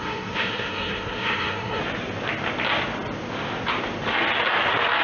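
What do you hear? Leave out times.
Latex 160 modelling balloons being twisted and pressed together by hand, latex rubbing on latex.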